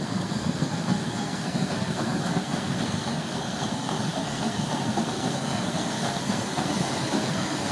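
Paddle steamer Waverley close alongside: a steady rush of water churned by its paddle wheels.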